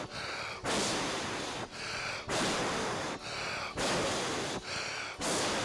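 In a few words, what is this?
PA system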